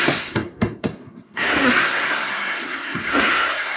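A power tool running on a building site, with a few sharp knocks in the first second and a half before the motor noise settles into a steady run.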